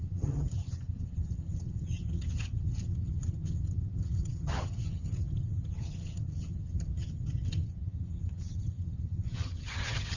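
Wet leaf litter rustling and crackling in short bursts as a gloved hand pushes leaves aside, denser for a couple of seconds near the end, over a steady low rumble.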